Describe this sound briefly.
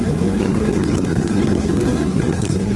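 Cabin noise in a Boeing 737-800 landing.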